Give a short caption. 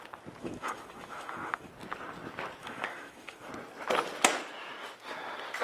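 Player moving through an indoor airsoft arena: footsteps and gear rustle, muffled voices, and a few sharp cracks of airsoft gun fire.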